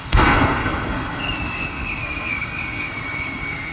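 An aerial firework shell fires from its mortar with a sharp bang about a third of a second in. A whistle then falls slowly in pitch for a few seconds as the shell climbs.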